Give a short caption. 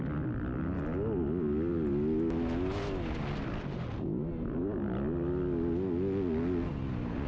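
Motocross bike engine heard from on the bike itself.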